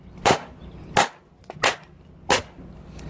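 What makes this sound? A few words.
mallet on axe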